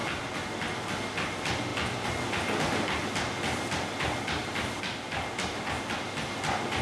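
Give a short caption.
Plastic-and-wire dog crate doors clattering, with a couple of brief high falling squeals.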